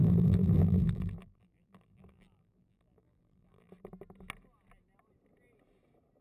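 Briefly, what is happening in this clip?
Small wheels rolling over asphalt.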